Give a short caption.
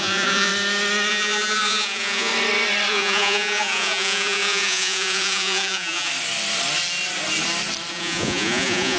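Several grass-track racing motorcycles running a race, their engines revving and rising and falling in pitch as the riders accelerate and pass.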